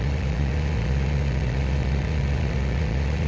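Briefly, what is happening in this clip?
John Deere tractor engine running steadily, driving a hydraulic log splitter through its closed-center hydraulics.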